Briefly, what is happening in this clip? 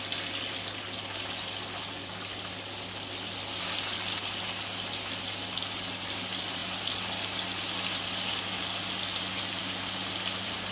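Chicken pieces deep-frying in hot oil, a steady sizzle with a low hum underneath.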